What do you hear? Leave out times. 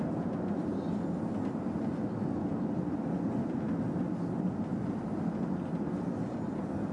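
Manila LRT Line 1 train running steadily along elevated track, heard from inside the driving cab: a continuous, even rumble of wheels on rail and running gear.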